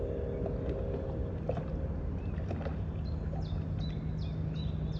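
Processed field-recording soundscape: scattered clicks and a soft rushing noise. A low steady hum comes in about one and a half seconds in, and from about three seconds in a high falling chirp repeats two or three times a second.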